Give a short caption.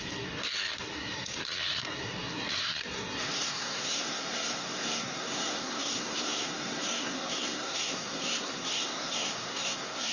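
Ratchet wrench clicking in repeated strokes as it turns the forcing screw of a puller drawing the crankshaft pulley off a Cadillac Northstar V8. A few slower strokes first.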